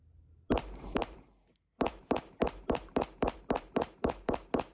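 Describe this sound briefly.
Glock 49 9mm pistol firing at a target.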